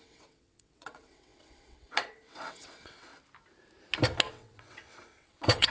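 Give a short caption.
Fly press driving a chisel into a red-hot iron bar in a series of sharp metallic clanks, with tongs and steel clinking between strokes.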